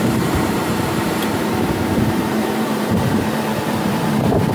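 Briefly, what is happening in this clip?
Metal lathe running while it turns a steel coupling plate.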